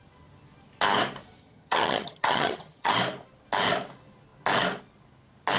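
Starwind electric food chopper pulsed seven times, starting about half a second in: short bursts of motor and blades, each cutting in sharply and dying away. It is coarse-chopping boiled soup vegetables so that pieces are left rather than a purée.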